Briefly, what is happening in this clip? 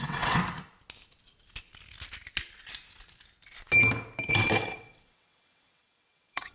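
Glassware clinking.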